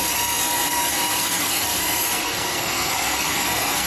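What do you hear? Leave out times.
Homemade band sawmill running with its blade cutting through a golden-teak beam.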